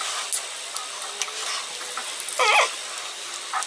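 Metal spoon squeaking against glass while thick honey is scooped from a glass jar and scraped off into a glass bowl: a few short squeaks that bend in pitch, one at the start, one in the middle and one at the end.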